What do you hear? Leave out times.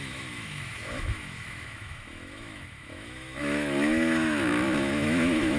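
Motocross dirt bike engine being ridden hard: the revs climb and drop again and again through gear changes.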